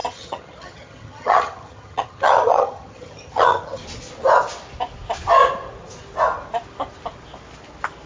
寮北巷, Houliao - in the Little Village
Chicken sounds, Dogs barking, Birdsong, Distant factory noise, Zoom H6